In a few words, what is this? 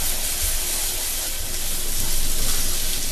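frying pan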